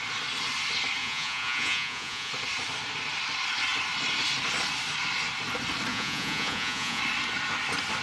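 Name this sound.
steam locomotive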